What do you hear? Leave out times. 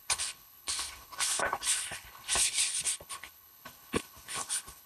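A sheet of paper handled and folded by hand on a table.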